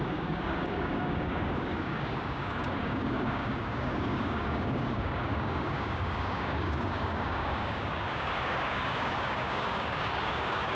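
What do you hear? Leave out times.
Boeing 777 twin jet engines running with a loud, steady roar, carrying faint whining tones that slowly fall in pitch.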